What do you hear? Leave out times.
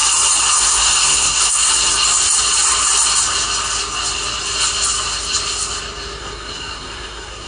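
Breville Oracle BES980 steam wand steaming and frothing milk in a stainless jug: loud hissing with fine crackling as air is drawn into the milk near the surface to make foam.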